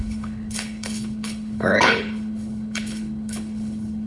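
Tarot cards being handled: scattered light clicks and taps of the cards, over a steady low hum.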